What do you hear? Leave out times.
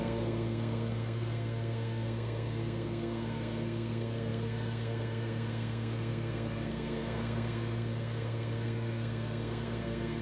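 Toro Grandstand HDX stand-on mower's engine running steadily under load while mowing grass, a loud low hum that dips briefly a few times.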